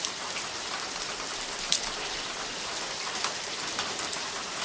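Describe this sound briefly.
Steady rain falling: an even, constant hiss with scattered sharper drop taps.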